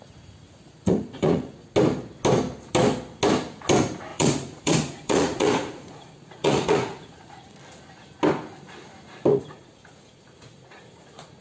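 Hand tapping a small tool into a wooden board: a run of about eleven sharp strikes, roughly two a second, then four scattered strikes, each with a short ringing tail.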